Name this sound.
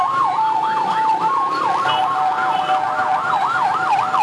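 siren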